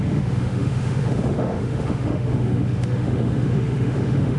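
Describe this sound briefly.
Boat under way: a steady low engine drone, with water rushing along the hull and wind buffeting the microphone.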